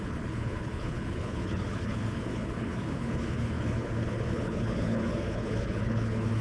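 A steady low hum that grows slightly louder in the second half.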